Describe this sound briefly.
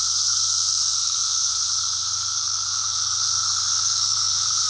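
Chorus of Brood X periodical cicadas.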